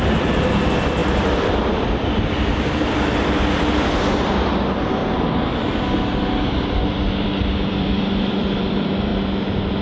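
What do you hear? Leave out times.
Endeavour-class diesel railcar passing close by and running away down the line, its engine and wheels loud on the rails, with a tone falling in pitch as it goes past.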